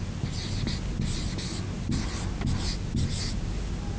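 Marker pen writing on a whiteboard: faint scratchy strokes with a few soft knocks as the tip meets the board.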